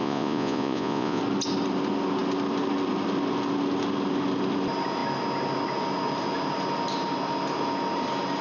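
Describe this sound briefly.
Two-roll rubber mill running while it works silicone rubber.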